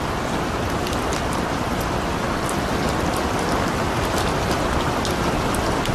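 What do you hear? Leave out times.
Steady rain-like patter.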